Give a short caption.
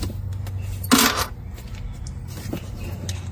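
Scattered small metallic clicks and clinks of a stubby Phillips screwdriver turning out the screws of a Shurflo water pump's pressure switch housing.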